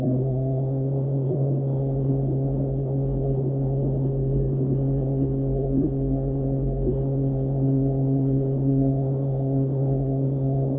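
Beechcraft Bonanza's six-cylinder piston engine and propeller at takeoff power during the takeoff roll: a steady, even drone that settles just as the power comes fully up. Heard through the cockpit intercom audio, which muffles everything above the engine's low tones.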